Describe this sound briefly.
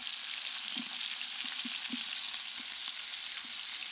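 Bacon fat sizzling steadily in a large aluminium stockpot as slices of swamp cabbage (cabbage palm heart) are cut and dropped in, with soft, irregular knocks of pieces landing in the pot.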